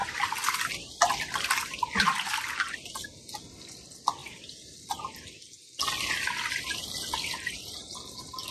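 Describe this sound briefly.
Rice being washed by hand in a metal bowl of water: the grains are rubbed and swished, with splashing, dripping and trickling as the cloudy rinse water is tipped off into the basin.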